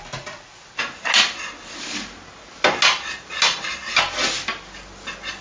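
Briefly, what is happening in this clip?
Metal utensils clinking and scraping against a metal baking tray.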